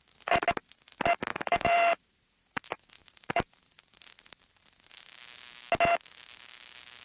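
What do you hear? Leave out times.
Radio static and hum.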